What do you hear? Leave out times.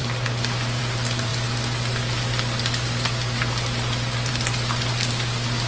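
Garlic and cilantro in butter sizzling steadily in a nonstick frying pan as they are stirred with a spatula, with a few short clacks of the spatula against the pan.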